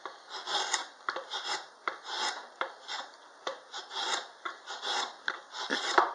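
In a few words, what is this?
drawknife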